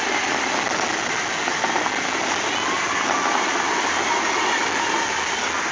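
Bellagio lake fountain's high water jets spraying and crashing down onto the lake, a steady loud hiss of falling water that swells louder near the end.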